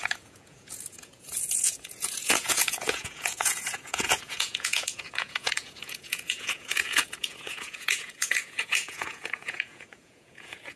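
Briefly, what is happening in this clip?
Lip balm packaging being unwrapped by hand: plastic and paper tearing and crinkling, with sharp clicks and snaps.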